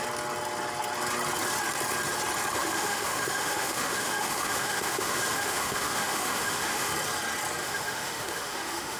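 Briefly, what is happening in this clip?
KitchenAid stand mixer running, its flat beater mixing a thick cream cheese filling in the steel bowl: a steady motor whine with several fixed tones. It gets louder.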